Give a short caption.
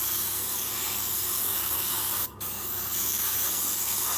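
Airbrush spraying paint: a steady hiss of air and paint, broken by brief pauses where the trigger is let off.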